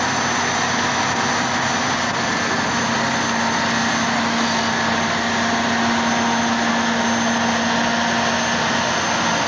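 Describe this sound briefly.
Diesel engines of AEC Mercury dump trucks and earthmoving plant running, a steady, unbroken drone with hiss.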